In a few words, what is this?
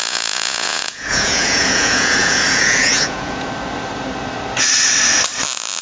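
grinder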